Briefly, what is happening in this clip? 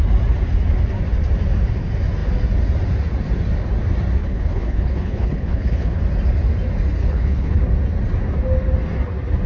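Freight train of tank cars and covered hoppers rolling past at close range: a steady, heavy rumble of steel wheels on the rails.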